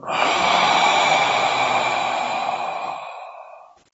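A man's long, deep breath out, one of a slow set of three deep breaths: it starts strongly about a quarter second in and fades away over some three and a half seconds.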